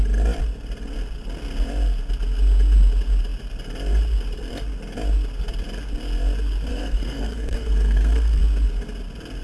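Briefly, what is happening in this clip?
Two-stroke KTM 300 dirt bike engine revving up and down as it picks its way over rocks, with a heavy deep rumble underneath and a few sharp knocks.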